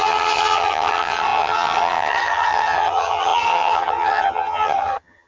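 A crowd of young people screaming and yelling together, many voices at once with one held shout standing out. It cuts off suddenly about four and a half seconds in.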